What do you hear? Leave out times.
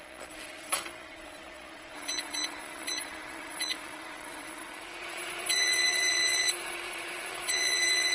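Vermicular rice pot's induction heater base beeping: five quick short beeps as its panel is pressed.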